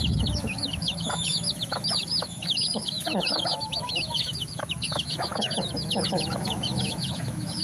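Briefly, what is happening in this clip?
A flock of chicks peeping without pause in rapid, high cheeps, with hens clucking and scattered short taps of pecking at feed on concrete.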